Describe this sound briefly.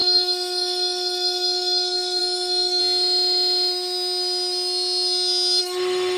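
Router spinning in a router table with a steady high-pitched whine while a thin wooden strip is fed past the bit.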